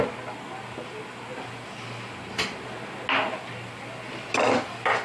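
About five sharp clicks and knocks, the loudest a little after three seconds and again near the end, from brass 12-gauge shotgun shells and tools being handled and set down on a wooden table.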